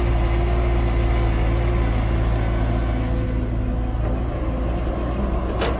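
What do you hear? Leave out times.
Heavy diesel earthmoving machinery, an excavator loading a dump truck, running steadily.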